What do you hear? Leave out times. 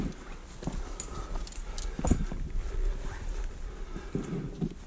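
Boots scrambling over loose limestone rock and scree, with stones scraping and clattering and small metallic clinks of climbing gear in many short, sharp knocks.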